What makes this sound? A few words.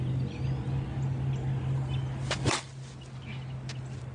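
softball bat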